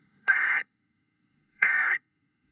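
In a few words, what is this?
alert tones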